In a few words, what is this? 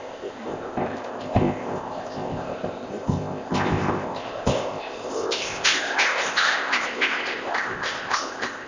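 gymnast landings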